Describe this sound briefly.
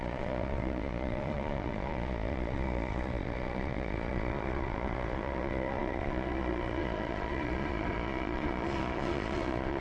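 Singapore MRT train in motion heard from inside the carriage: a steady deep rumble of wheels and running gear with a constant motor whine over it.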